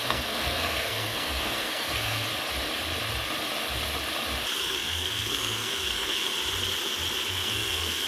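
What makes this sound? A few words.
frying fish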